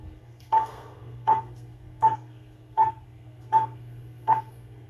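Metronome clicking steadily at 80 beats per minute: nine short, even clicks, over a faint steady low hum.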